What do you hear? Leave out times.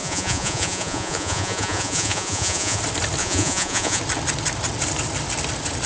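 Outdoor yard ambience with doves cooing and other birds calling in the background.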